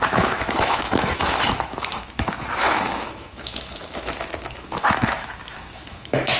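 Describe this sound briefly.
Clear plastic bag of jelly slime crinkling and tearing as it is handled and pulled open by hand, in three bursts of dense crackling with quieter pauses between.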